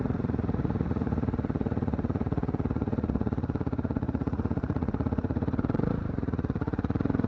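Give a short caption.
A vehicle engine running steadily with a fast, even pulse.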